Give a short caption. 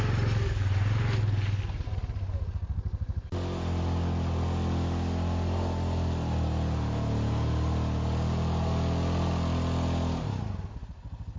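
Quad ATV engine running steadily under load as it tows a loaded firewood trailer.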